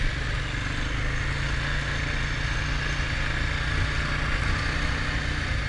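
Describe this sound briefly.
Honda ATV engine running steadily on the trail.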